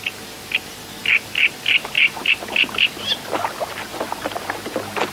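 A bird calling in a run of about ten short, clear notes that come slightly faster and rise at the end. After it comes irregular light splashing of water.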